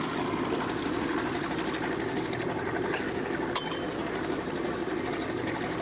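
A boat's engine running steadily, a low even hum, with a brief click about three and a half seconds in.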